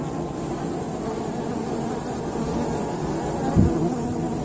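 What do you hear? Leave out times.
Honey bees buzzing at the hive entrance: a steady hum of many bees.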